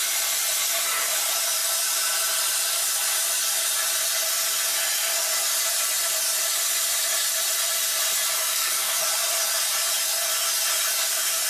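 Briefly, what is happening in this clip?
Wet blasting (vapor honing) cabinet running: the blast gun gives a loud, steady hiss as it sprays water-and-abrasive slurry onto a machined aluminium part, with a steady hum under it.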